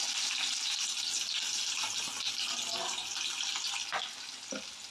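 Sliced onions sizzling and crackling in hot oil in a kadai, just after being added. The hiss is loud at first and dies away steadily as the oil cools around the onions.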